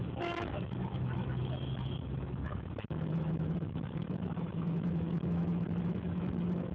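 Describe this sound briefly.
Engine and road noise of a moving vehicle, heard from inside as it drives along, with a steady low engine hum.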